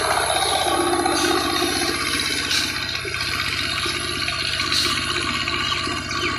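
A walk-behind power tiller's single-cylinder diesel engine runs steadily under load in an even rapid beat, while its rotary tines churn through flooded paddy mud with a sloshing, splashing wash of water.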